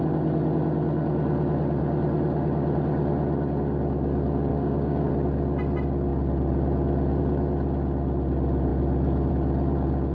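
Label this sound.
car engine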